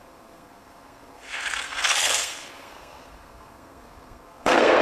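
Circoblitz TR 2 firework going off: a hissing whoosh swells and fades about one and a half seconds in, then a single sharp bang near the end, its echo dying away slowly.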